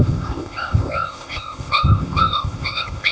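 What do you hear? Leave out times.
Cavachon puppies whimpering and yipping.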